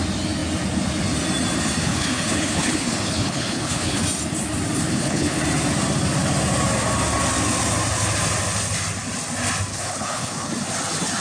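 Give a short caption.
Double-stack container well cars of a freight train rolling past close by: a steady rumble of steel wheels on rail with a few sharp knocks and a faint high wheel squeal.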